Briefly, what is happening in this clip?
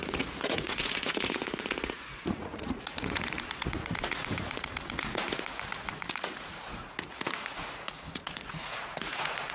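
Blank-firing rifles and machine guns in continuous battle fire: rapid bursts and scattered single shots overlapping.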